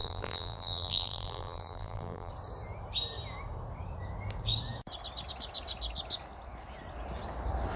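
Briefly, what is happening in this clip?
Wild birds singing and chirping.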